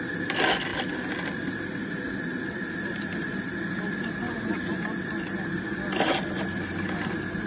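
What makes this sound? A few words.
steam locomotive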